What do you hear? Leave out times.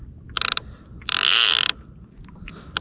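Fishing reel's clicker ratcheting in four short bursts of rapid clicks as line pays out. A live opelu bait is swimming off with the line.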